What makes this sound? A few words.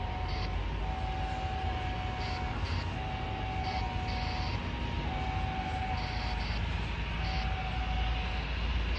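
jet engine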